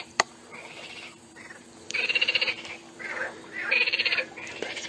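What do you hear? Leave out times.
A chorus of frogs calling.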